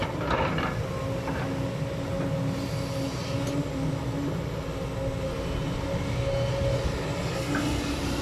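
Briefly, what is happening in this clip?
JCB tracked excavator working.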